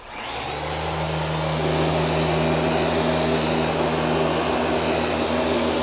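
Random orbital sander with 180-grit paper starting up just after the beginning, winding up to speed over about a second, then running steadily with a hum and the hiss of the pad sanding a Douglas fir floor.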